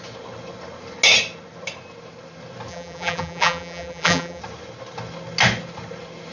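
A metal spoon clanking and scraping against cooking pans as greens are stirred: about nine sharp, separate knocks, the loudest about half a second in and a quick cluster near the end.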